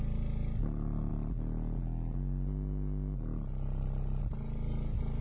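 Adire Audio Brahma 15-inch subwoofer in a sealed enclosure playing loud, deep bass notes at high excursion, the pitch stepping to a new note every second or so.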